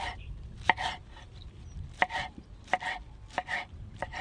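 Knife chopping food on a cutting board: six separate strokes, each a sharp knock followed at once by a second one, unevenly spaced.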